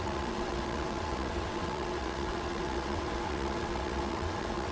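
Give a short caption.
Steady machine hum of a ventilation or air-handling system: one constant mid-pitched tone and a few fainter ones over a low rumble, unchanging throughout.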